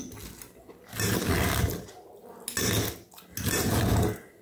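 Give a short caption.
Knife and fork cutting through a crispy breaded cutlet on a ceramic plate: repeated crunchy scraping bursts as the blade saws through the crust, with a few sharp clinks of metal cutlery against the plate.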